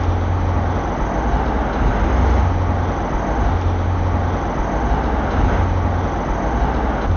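Steady road and engine rumble of a van being driven, heard from inside the cabin, with a deep low drone under an even hiss of tyre and wind noise.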